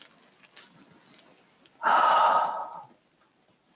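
A single audible exhale, a breathy sigh, about two seconds in. It starts sharply, lasts about a second and fades out. Around it there is near silence.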